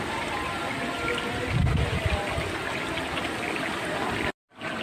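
Steady running, trickling water, with one short dull thump about two seconds in. The sound cuts out for a moment near the end.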